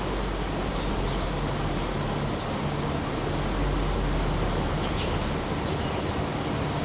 桃米橋, 桃米里 Puli Township - Next to the stream
Bird calls, Next to the stream
Zoom H2n MS+XY
Nantou County, Puli Township, 桃米巷68號, 30 April 2015, 13:28